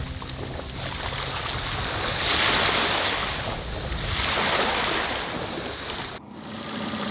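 Waves washing in swelling surges, with wind buffeting the microphone. The sound breaks off abruptly near the end and is replaced by a low steady hum.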